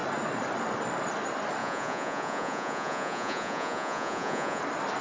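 Steady city traffic noise, with a faint steady high whine.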